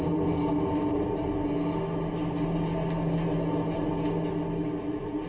Lithuania, Ginuciai, watchtower
contact microphones on the mobile tower/watchtower
13 October 2013